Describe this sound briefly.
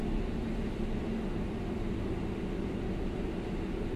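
Onboard running noise of a JR Hokkaido KiHa 183 series diesel railcar as it brakes, heard from the car's vestibule: a steady rumble with a low engine hum.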